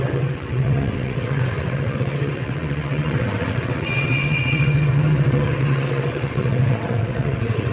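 A steady low mechanical rumble that grows louder about four to six seconds in, with a brief high tone about four seconds in.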